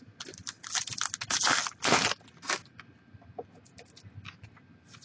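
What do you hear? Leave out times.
Trading cards being flipped through and set down onto stacks on a wooden tabletop: crisp rustling and light snaps of card stock, in two busy spells with a lull between.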